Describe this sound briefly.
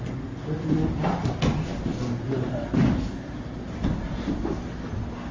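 Bare feet shuffling and bodies thumping on grappling mats during a jiu-jitsu exchange: a string of irregular dull thumps.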